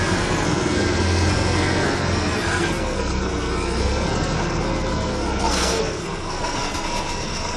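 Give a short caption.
Riding aboard a 1996 RTS transit bus: the engine's low drone with whines gliding up and down.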